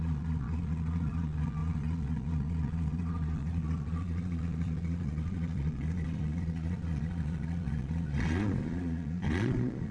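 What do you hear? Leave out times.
Dodge Viper TA's 8.4-litre V10, built with an Arrow Stage 2 heads and cam package and running through Belanger headers and Corsa mufflers, idling steadily.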